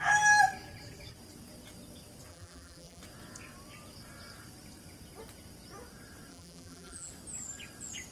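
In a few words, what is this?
rooster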